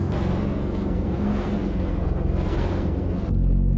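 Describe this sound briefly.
Sea-Doo FishPro Trophy personal watercraft running at speed: engine hum under a rush of water spray and wind.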